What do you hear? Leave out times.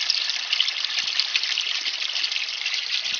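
Water draining through a bell siphon's standpipe and pouring into a bucket below.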